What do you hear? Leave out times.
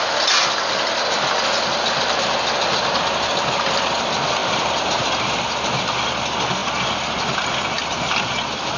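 John Deere 6110 tractor's diesel engine running steadily as it pulls an International Harvester 440 baler and a McConnel bale packer working straw.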